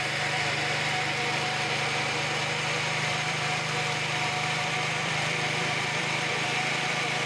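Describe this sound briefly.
Small stationary diesel engine running steadily, driving a coffee pulper.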